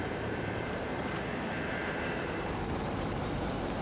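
Steady rumble of passing road traffic mixed with wind on the microphone.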